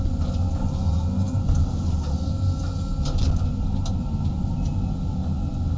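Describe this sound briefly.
A 35-ton excavator's diesel engine running under working load, heard from inside the cab as a heavy steady rumble with a thin steady whine above it. Scattered clicks and knocks come from the bucket and dirt as it dumps and scrapes soil.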